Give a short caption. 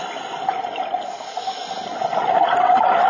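Scuba diver breathing through a regulator underwater.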